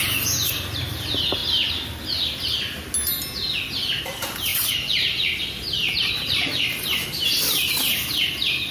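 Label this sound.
birds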